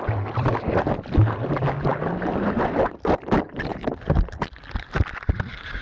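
Water rushing and sloshing around an underwater camera, with many knocks and bumps as the camera is moved. A low hum slowly rises in pitch over the first three seconds.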